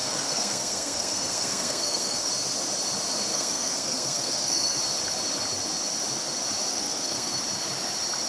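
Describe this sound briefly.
Riverside forest ambience.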